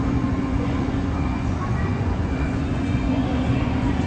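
Steady low rumble and hum of underground station ambience, with no distinct events.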